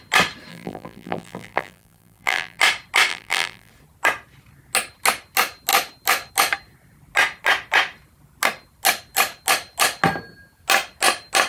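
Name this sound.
hammer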